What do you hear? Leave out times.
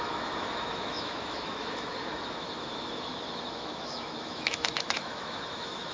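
Outdoor ambience.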